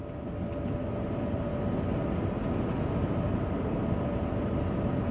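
Steady rumbling background noise with a faint hum, fading in from silence over the first two seconds, of the kind made by traffic or a running vehicle.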